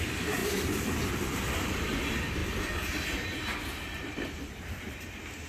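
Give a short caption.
Freight oil train of tank cars rolling past at close range: a steady rumble of wheels on rail with repeated clicks as the wheels cross rail joints.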